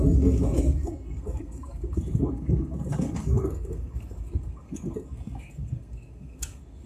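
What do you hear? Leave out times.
Low, uneven rumble of road and wind noise from a moving vehicle.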